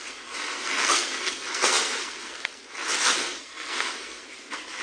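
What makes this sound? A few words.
plastic wrapping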